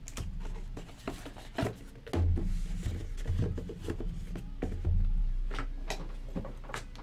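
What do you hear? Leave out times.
Cardboard trading-card hobby box being torn open and handled: crinkling and tearing of cardboard and wrapping.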